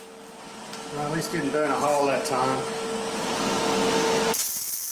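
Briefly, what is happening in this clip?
MIG welding steel: two runs of steady arc crackle and hiss.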